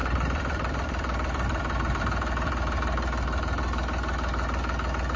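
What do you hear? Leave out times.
Tractor engine running steadily at idle, a recorded engine sound laid over a toy tractor.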